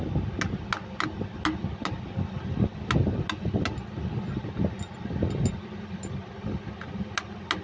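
Hammer striking a steel punch around the rim of a new front crankshaft oil seal, driving it into the front cover of a Cummins KTA50 16-cylinder engine: sharp metallic taps in quick runs, with a pause of a couple of seconds after the middle. A steady low hum runs underneath.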